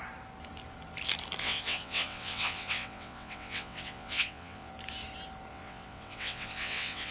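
A child chewing and crunching food close to the microphone: a run of short, irregular crackles, with a faint steady hum underneath.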